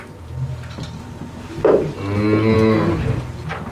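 One long, low, drawn-out call that starts sharply about two seconds in and holds for nearly two seconds, sinking slightly in pitch, like a voice or an animal lowing.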